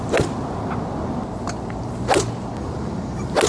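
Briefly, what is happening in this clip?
Golf clubs striking golf balls.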